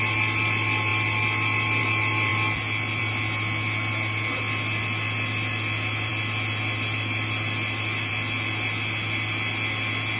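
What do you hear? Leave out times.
Walter Helitronic Power 5-axis CNC tool grinder running.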